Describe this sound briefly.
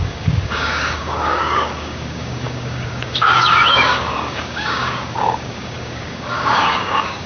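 A mixed flock of wading birds, chiefly great egrets, calling on and off: many short calls, one or a few at a time.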